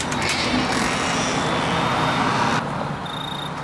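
A door being unlatched and opened: a few sharp clicks of the latch, then the door swinging with a rasping creak that stops suddenly near the three-second mark.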